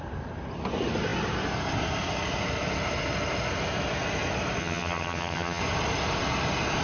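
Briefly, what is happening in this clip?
Chevy Tahoe's V8 engine running at idle, heard close up in the open engine bay.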